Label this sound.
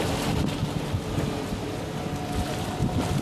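wind and waves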